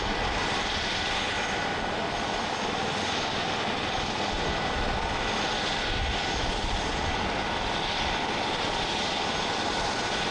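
Airbus H145 helicopter running on the ground with its main rotor turning: a steady turbine whine with several constant high tones over the rotor's rumble, as the engines are warmed up before take-off.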